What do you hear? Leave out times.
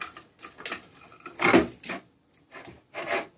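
Plastic cat toy rattling and clattering as cats bat the mouse around its circular track beneath the scratch pad, in irregular flurries with short pauses between.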